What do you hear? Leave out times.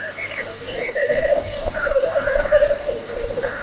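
Forest birdsong with several birds calling.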